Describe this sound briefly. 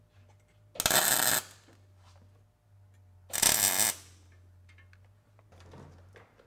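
Arc welder tacking a wastegate flange onto a stainless steel turbo manifold.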